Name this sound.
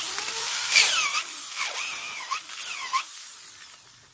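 animal calls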